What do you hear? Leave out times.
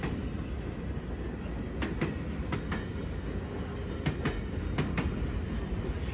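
Freight train's cars rolling past: a steady rumble of steel wheels on the rails with repeated clicking over rail joints.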